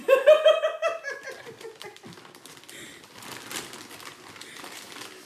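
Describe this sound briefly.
Gift-wrapping paper being torn and rustled as a present is unwrapped.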